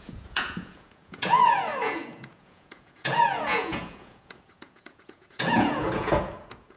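Electric lift stacker's motor run in short jogs: three bursts that each start sharply and fall in pitch as the motor winds down, with a click just before the first.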